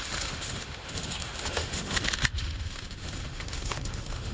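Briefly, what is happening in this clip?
Bicycle riding over gravel and dirt at about 20 km/h: wind buffeting the handlebar camera's microphone, with a steady crackle of tyres on loose ground.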